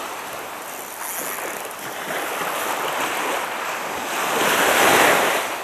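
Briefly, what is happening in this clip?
Small waves washing up a sandy beach, in several surges that swell and fade.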